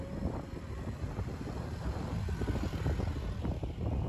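Quad bike (ATV) engines running as two of the quads pull away, heard as a rough, uneven rumble with a lot of low noise.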